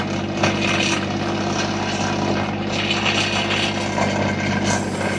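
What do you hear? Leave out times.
Massey Ferguson subcompact tractor backhoe digging: the diesel engine runs steadily while the bucket scrapes and grinds through soil, with a few sharp knocks.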